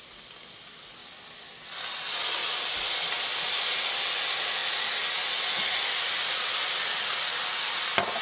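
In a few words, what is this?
frying pan sizzle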